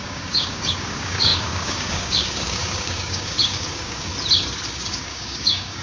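A car passing, a low rumble that swells through the middle and then fades, while a bird repeats short high chirps about once a second.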